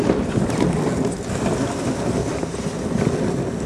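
Dogsled runners sliding and crunching over snow as a team of huskies pulls the sled: a steady grainy scraping noise with no clear beat.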